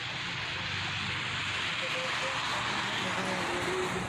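A car passing on the street, its tyre and engine noise a steady rush that swells gradually.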